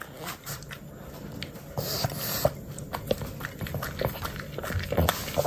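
A pug eating off a plate: faint chewing and smacking, a run of small clicks that gets busier in the second half.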